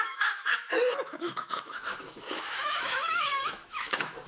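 Villain laughter in the style of the Joker, in short bursts with a long wavering laugh a little after halfway.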